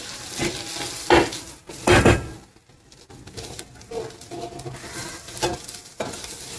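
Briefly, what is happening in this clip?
Moong dal sizzling in the hot spiced oil tempering while a spoon stirs it, scraping and knocking against the pressure cooker.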